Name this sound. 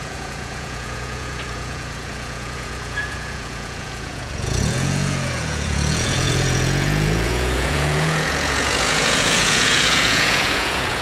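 car traffic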